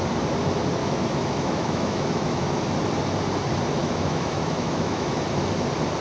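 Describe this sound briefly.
Blast furnace taphole during tapping: a steady, even rushing noise as flame and sparks jet from the taphole, with a faint low hum underneath.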